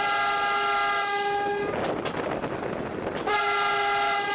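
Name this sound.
train horn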